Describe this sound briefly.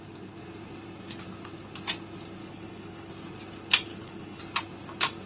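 Philips HD9255 air fryer running: a steady fan hum with a low held tone, broken by about six sharp clicks.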